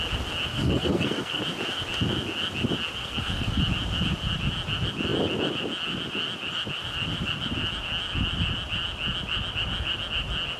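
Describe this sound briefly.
Strong gusting wind buffeting the microphone in uneven low rumbles. Under it runs a steady, high, pulsing trill.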